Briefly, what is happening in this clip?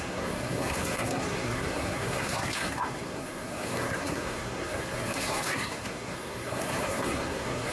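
Electrolux LTM16 Direct Drive top-load washing machine agitating its load in a rinse.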